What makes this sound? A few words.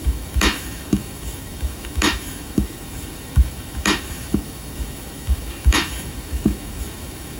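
laptop click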